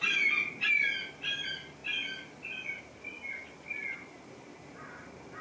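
An animal calling: a run of about eight short, clear calls about half a second apart, loudest at the start and fading away, then three fainter calls near the end. A faint steady high-pitched tone runs underneath.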